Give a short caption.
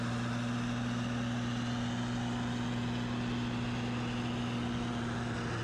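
Gleaner combine running with a loud, steady low engine hum.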